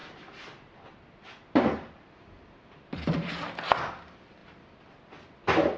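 Styrofoam packing pieces being pulled and scraped out of a cardboard box against plastic wrap: three short bursts of scraping and rustling, about two seconds apart.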